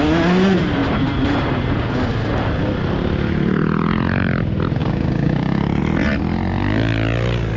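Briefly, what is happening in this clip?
Dirt bike engine heard from the rider's own bike, revving up and down through the throttle as it is ridden along a rough dirt trail.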